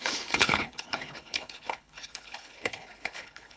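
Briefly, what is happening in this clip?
Irregular small clicks, taps and plastic rattles from hands handling the plastic parts and wiring inside an opened projector.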